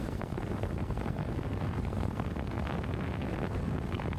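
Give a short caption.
Quadcopter drone's motors and propellers whirring steadily, their whine wavering in pitch a couple of times as the drone manoeuvres, with wind rushing over the microphone.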